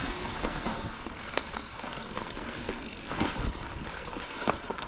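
Mountain bike rolling fast down a dirt trail: a steady rush of wind over the microphone and tyres on dirt, with scattered clicks and rattles from the bike over bumps.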